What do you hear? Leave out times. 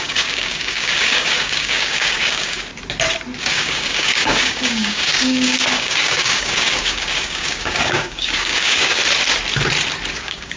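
Thin plastic delivery bag rustling and crinkling as it is untied and pulled open, with plastic takeout containers knocking and being set down on a table several times.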